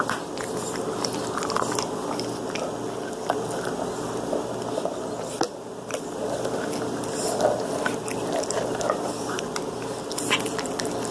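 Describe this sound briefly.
Capuchin monkey chewing and biting a soft spiky rubber toy close to the microphone.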